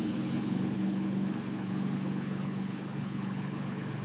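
Car engine idling steadily, a low even hum heard from inside the cabin.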